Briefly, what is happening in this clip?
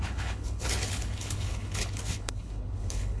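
Hands handling the soldering station and its iron stand.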